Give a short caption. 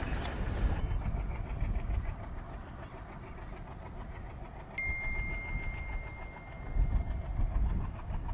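Diesel locomotive hauling a freight train, its engine chugging with a steady rhythmic beat.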